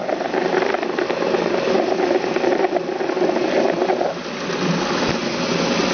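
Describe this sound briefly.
A grinding or sanding machine's motor running steadily under load.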